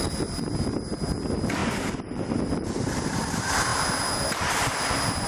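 CO2 laser marking machine at work engraving a wood sheet: a loud, rumbling rush of air noise that starts abruptly, over a steady high whine.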